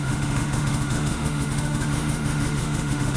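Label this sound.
snowmobile engine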